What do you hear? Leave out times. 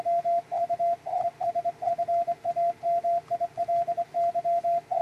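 Morse code (CW) from a home-built SW20 20-metre transceiver: a single steady tone keyed on and off in dits and dahs, with short gaps between characters.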